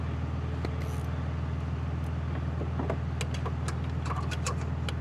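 Light metallic clicks and clinks of a bolt and a 7/16-inch wrench being handled and fitted, mostly from about three seconds in, over a steady low mechanical hum.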